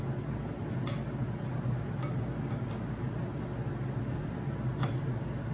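Soda crackers being crushed into crumbs in a ceramic bowl, a hand utensil grinding and now and then clicking sharply against the bowl, about five clicks at uneven intervals, over a steady low hum.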